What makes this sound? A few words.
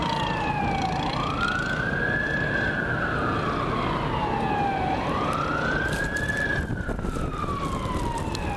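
siren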